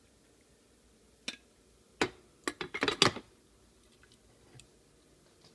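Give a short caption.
Coffee poured from a glass coffee-maker carafe into a ceramic mug, with sharp clinks and knocks of glass and ceramic being handled.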